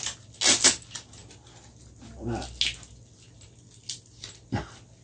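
Velcro strap being pulled open and fastened around a coiled coaxial patch lead: a few short rasping rips, the loudest about half a second in, with cable-handling rustles between.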